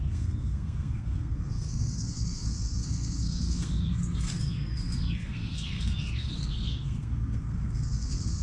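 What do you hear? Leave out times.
Songbirds chirping.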